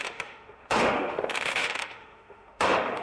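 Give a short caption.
Powerhouse Fireworks 'Ultimate Finale' 36-shot consumer cake firing.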